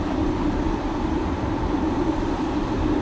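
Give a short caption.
Car driving in heavy rain: a steady low rumble of tyre and road noise.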